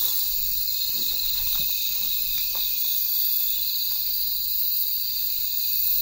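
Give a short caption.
A steady chorus of night insects trilling at several high pitches, with faint footsteps and rustling through weeds underneath.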